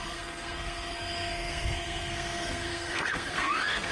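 Radio-controlled model's electric motors whining steadily, then a few quick rising and falling whines a little after three seconds in.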